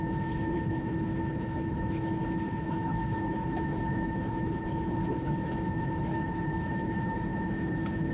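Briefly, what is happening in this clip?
Airbus A320 cabin noise while taxiing with the jet engines at idle: a steady rumble under a steady, even whine that holds throughout.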